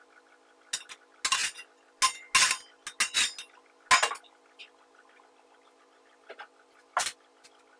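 Slotted metal spatula scraping and clinking against a stainless steel pan as roasted vegetables are scooped out, a quick run of sharp scrapes and clinks in the first half, with one more clink near the end.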